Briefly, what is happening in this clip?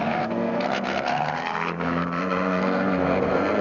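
Off-road race car engine running hard.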